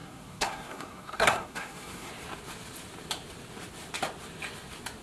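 Light clicks and taps of small hard tools and parts being handled and set down, five or so spread over a few seconds, the loudest about one and a half seconds in.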